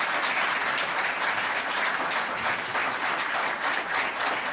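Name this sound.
applause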